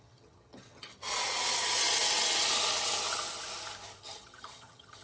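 Hot water poured from a small metal saucepan into a ceramic mug, starting about a second in and trailing off after about three seconds.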